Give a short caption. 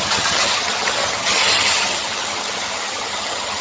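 Wind buffeting the microphone in gusts.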